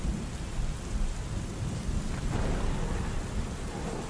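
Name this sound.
thunderstorm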